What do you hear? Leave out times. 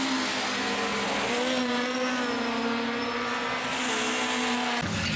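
Ford rallycross cars' engines revving hard through a corner, the pitch rising and falling with throttle and gear changes.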